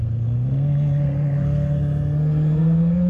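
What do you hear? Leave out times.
Lamborghini sports car's engine accelerating.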